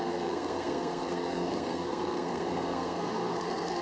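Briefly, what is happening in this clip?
Cabin noise of a small high-wing propeller plane in flight: a steady engine and propeller drone with a low, slightly pulsing hum.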